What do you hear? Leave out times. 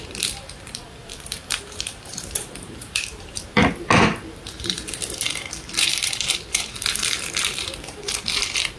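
Slime with foam beads being squeezed from a plastic piping bag and pulled by hand: crinkling of the bag and fine, sticky crackling of the slime, coming and going. Two sharp pops stand out.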